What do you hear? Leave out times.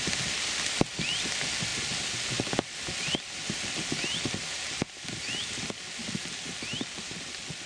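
Heavy rain falling steadily.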